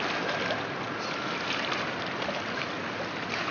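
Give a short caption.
Outdoor harbour ambience.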